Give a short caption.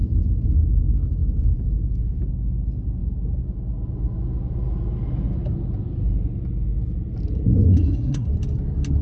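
A car driving.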